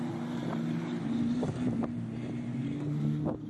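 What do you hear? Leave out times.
Jet ski engine running on the water, its pitch shifting up and down as it rides, with wind buffeting the microphone.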